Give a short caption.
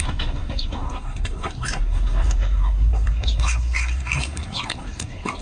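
Nursing four-week-old puppies whimpering in many short, high squeaks, mixed with small clicks.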